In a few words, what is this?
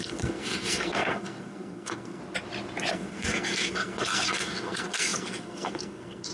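book pages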